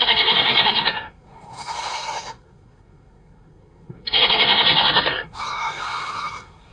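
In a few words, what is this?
goat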